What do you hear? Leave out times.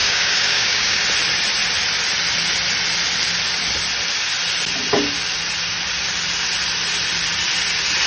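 Minced chicken and onion frying in a nonstick pan, sizzling, with spatula scrapes and taps.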